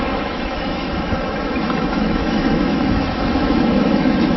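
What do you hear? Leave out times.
Choppy shallow surf sloshing around a wader's legs, with wind buffeting the microphone.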